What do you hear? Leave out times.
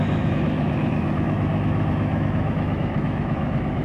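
Valmet 8150's 6.6-litre six-cylinder SisuDiesel engine idling steadily after a cold start.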